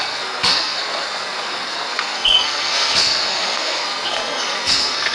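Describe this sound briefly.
Steady high hiss of rainforest background with a few short high chirps, and scattered brief rustles and knocks from a two-toed sloth thrashing on its back in wet leaf litter.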